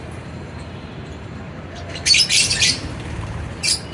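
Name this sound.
lovebird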